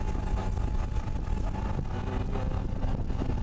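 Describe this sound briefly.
Steady, loud low rumble of a car driving, with wind buffeting the camera's microphone.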